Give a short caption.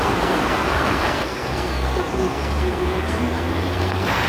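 Swollen floodwater rushing through a stream bed, a steady hiss.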